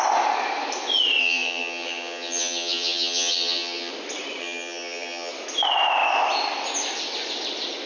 Zerkow - Czeszewo Landscape Park, Greater Poland, Poland - Zerkow - Czeszewo Landscape Park
Zerkow - Czeszewo Landscape Park, 2020.03.08, 7 a.m.; Zoom H6 and Rode NTG5
powiat wrzesiński, województwo wielkopolskie, Polska, 8 March, 07:00